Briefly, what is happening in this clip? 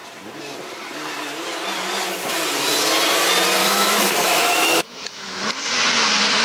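Rally cars, among them Renault Clios, driven flat out past on a tarmac stage, one after another.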